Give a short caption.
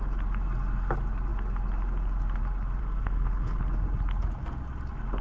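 A small fishing boat's engine running steadily at low speed.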